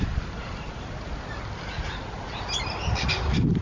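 A steady low rumble on the microphone, with a few faint, short bird chirps near the start and again about three seconds in, and a brief louder rumble just before the end.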